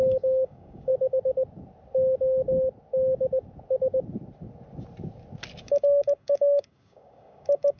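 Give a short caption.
Morse code (CW) on the 15-meter amateur band from a QRP transceiver: a high beep keyed on and off in dots and dashes over a bed of receiver hiss.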